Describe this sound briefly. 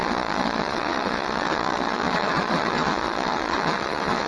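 Water rushing steadily through gaps in a wooden canal lock gate and splashing down into the lock chamber.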